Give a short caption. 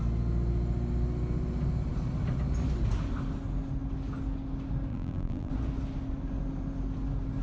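ADL Enviro200 single-deck bus engine heard from inside the passenger saloon, pulling hard with its note slowly climbing.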